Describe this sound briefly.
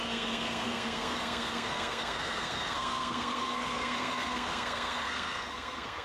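E657 series limited express electric train passing at speed: a rushing noise of wheels on rail with steady whining notes.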